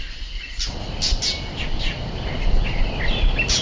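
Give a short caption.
Outdoor ambience of several small birds chirping and calling over a low rumble.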